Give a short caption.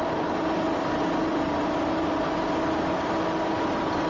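Industrial vacuum loader running steadily: a loud, unbroken machine drone with a few constant hum tones over it.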